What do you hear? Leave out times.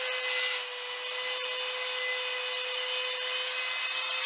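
Handheld electric rotary tool (die grinder) running at steady high speed with a high-pitched whine, its bit grinding and smoothing the resin of a sculpture's leg.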